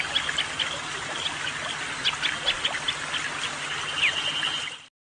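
Prinia (prenjak) calling: sharp, short high chips scattered irregularly over a steady hiss, with one held note and a falling slur about three and a half seconds in. The sound cuts off about four and a half seconds in.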